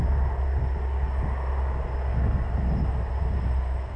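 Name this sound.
wind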